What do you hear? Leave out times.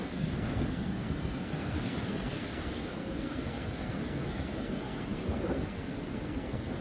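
Sea waves washing against a stepped concrete sea wall, a steady surging rush that swells and eases, with wind buffeting the microphone.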